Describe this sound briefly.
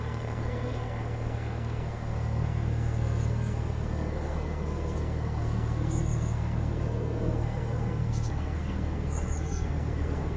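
Narrowboat's diesel engine running steadily as the boat comes along the canal.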